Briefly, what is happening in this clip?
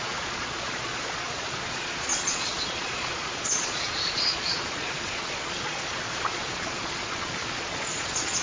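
Forest ambience.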